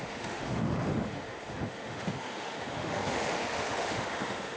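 Wind gusting on the microphone over a steady wash of sea noise that swells a little about three seconds in.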